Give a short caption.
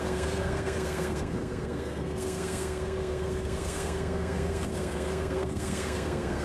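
A small dinghy's motor running at a steady speed, with a steady whine, water splashing against the hull and wind buffeting the microphone.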